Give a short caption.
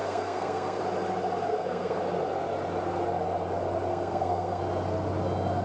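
Heavy truck's diesel engine running steadily.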